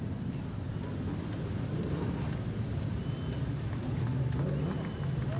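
A production sedan race car's engine running at low speed on a dirt track, heard from a distance over a steady rumble of outdoor background noise.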